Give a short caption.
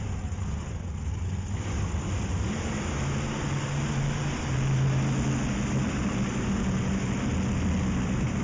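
Monster truck engine revving hard and loud on a wheelie run.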